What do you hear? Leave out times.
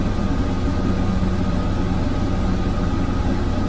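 Steady low mechanical hum with a few faint steady tones above it, unchanging throughout.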